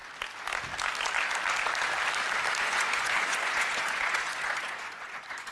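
A large audience applauding: dense clapping that builds about half a second in, holds, then dies away near the end.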